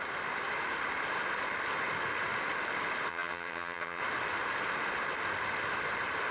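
Football stadium crowd and players applauding together, a steady unbroken sound of many hands clapping.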